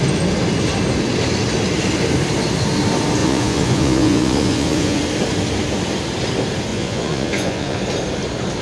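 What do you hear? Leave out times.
ER9M electric multiple unit arriving and rolling past close by, its wheels clattering over the rail joints.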